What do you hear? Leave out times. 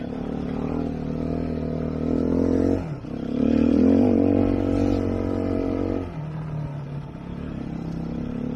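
A 2011 Sherco 3.0i F four-stroke, single-cylinder enduro motorcycle is being ridden, its engine note rising and falling as the throttle is opened and closed again and again.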